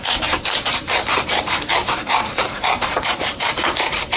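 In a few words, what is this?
scissors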